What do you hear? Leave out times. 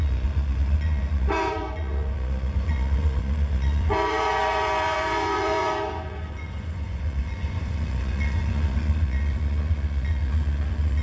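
Diesel freight locomotive's multi-note air horn sounding the grade-crossing signal, long, long, short, long, warning of the train's approach to the crossing. Underneath is the steady heavy rumble of the locomotives' diesel engines as the train approaches and passes.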